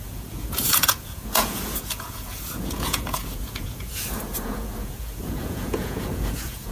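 Victor CX-51 cassette walkman being handled: a quick run of plastic clicks about half a second in, then one sharp snap as its cassette lid shuts. Faint handling of the plastic case follows, with a last small click near the end.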